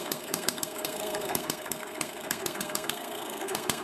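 Small homemade vertical four-cycle hit-and-miss engine running unloaded: sharp firing pops come at uneven intervals, a few a second and of differing strength, over a steady mechanical running sound. The engine is hitting and missing, the way a hit-and-miss governor lets it coast between power strokes when there is no load.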